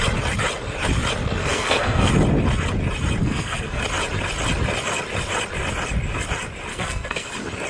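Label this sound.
footsteps in snow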